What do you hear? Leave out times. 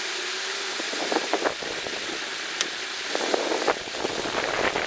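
A tent being unpacked and pitched.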